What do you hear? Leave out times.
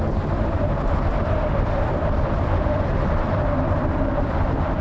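A car driving along the road, heard from its hood: steady wind rushing over the microphone over a low rumble of tyres and engine.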